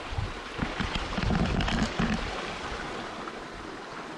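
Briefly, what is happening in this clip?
Dry fallen leaves crackling and rustling as a dog noses through them.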